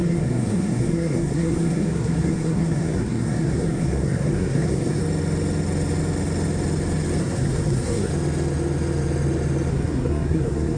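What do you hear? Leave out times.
Motorcycle engine running while riding, its pitch drifting slowly up and down with speed.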